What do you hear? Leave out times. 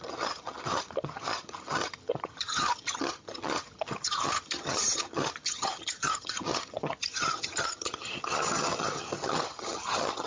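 A person biting and chewing packed shaved ice dipped in passion fruit pulp.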